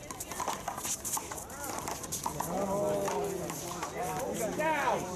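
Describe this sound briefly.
One-wall paddleball rally: solid paddles striking a rubber ball and the ball smacking the concrete wall, a string of sharp, hollow knocks, with short shouts from players and onlookers in between.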